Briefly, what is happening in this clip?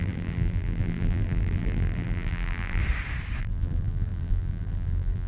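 Motorboat running at speed over open water: heavy wind buffeting on the microphone and the rush of the wake and spray.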